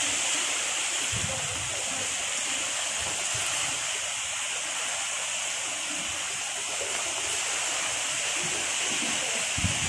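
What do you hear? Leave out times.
Heavy rain falling in a downpour, a steady dense hiss.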